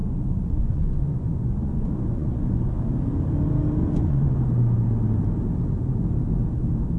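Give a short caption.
Cabin sound of a 2019 Toyota Camry 2.5 hybrid (2.5-litre four-cylinder petrol with electric drive) on the move: a steady low road and drivetrain rumble.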